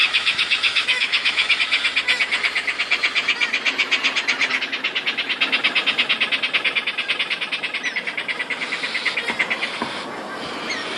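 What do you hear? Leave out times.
Galah (rose-breasted cockatoo) call.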